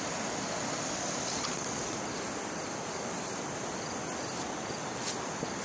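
Insects chirring steadily in a high, even band over a constant broad hiss, with a few footsteps and light clicks near the end.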